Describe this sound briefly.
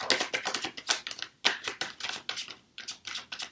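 Tarot cards (Rider-Waite deck) being overhand-shuffled by hand.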